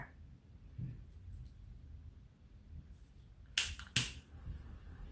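A handheld lighter clicked twice, two sharp clicks about half a second apart a little past halfway, as it is struck to light a sage bundle.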